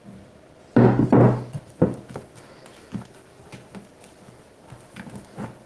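Glass mixing bowl set down on a kitchen worktop: two loud knocks about a second in, followed by a few lighter knocks and taps.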